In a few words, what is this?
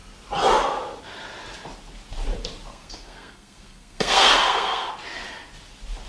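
breathing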